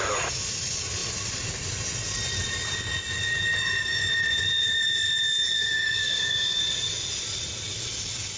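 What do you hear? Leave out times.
Double-stack intermodal freight train rolling past, its wheels squealing over a steady rumble.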